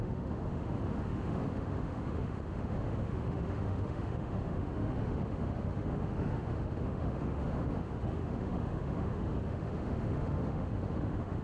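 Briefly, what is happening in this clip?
Steady road noise of a car driving at speed on a highway: an even rumble of tyres and engine that does not change.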